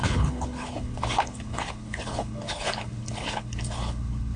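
Wooden spatula stirring and pressing thick persimmon puree through a stainless mesh strainer: faint, irregular wet clicks and scrapes, one a little louder about one and a half seconds in.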